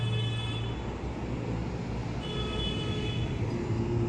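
Road traffic noise from a busy street: vehicles and trucks running, steady throughout, with a faint high steady tone briefly near the start and again about two and a half seconds in.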